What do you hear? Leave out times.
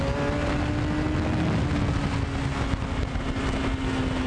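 Onboard sound of a 2003 Kawasaki Ninja ZX-6R 636's inline-four engine at track speed, with steady wind rush.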